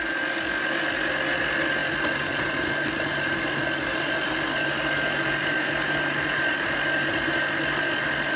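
Electric stand mixer running at a steady speed with an even high whine over a low motor hum, its beater churning butter, powdered sugar and egg white in a steel bowl. The egg white has made the mixture look separated, which is expected before the flour goes in.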